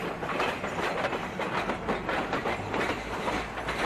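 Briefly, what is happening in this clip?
Passenger train wheels clattering over rail joints and switches, heard close up from an open carriage window of the moving train: a steady rumble with many irregular sharp clacks.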